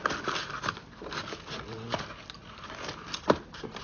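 Cardboard fast-food box and paper cups rustling and crinkling as food is taken out of the box, with scattered clicks and one sharp tap about three and a half seconds in.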